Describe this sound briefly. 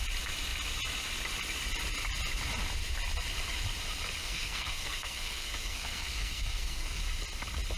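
Steady hiss with a low wind rumble on the microphone, and scattered small clicks of loose stones shifting underfoot on scree.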